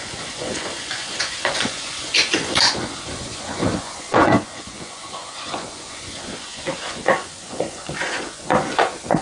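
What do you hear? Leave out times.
Ground onion paste frying in a stainless steel pan with a faint steady sizzle, while a spoon scrapes and knocks against the pan as it is stirred.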